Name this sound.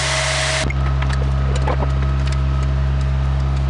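plasma cutter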